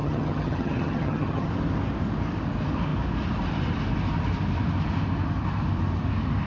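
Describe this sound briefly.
London Underground train running away through the tunnel after leaving the platform: a loud, steady low rumble echoing along the tiled platform tunnel.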